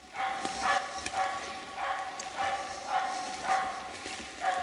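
Finnish Spitz barking in a steady, rhythmic run of short, high barks, about two a second: a bark-pointer's baying at game it has found.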